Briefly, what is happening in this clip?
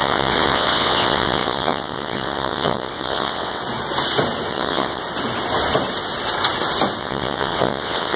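Steady factory-floor machinery noise from robotic resistance-welding cells.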